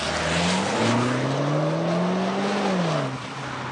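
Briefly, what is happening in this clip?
2013 MINI Cooper S Paceman's turbocharged 1.6-litre four-cylinder pulling hard in third gear as the car passes.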